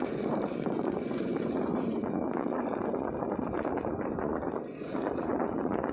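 Motor scooter ridden at low town speed, its small engine running and the rush of the ride making a steady noise, with a brief dip about four and a half seconds in.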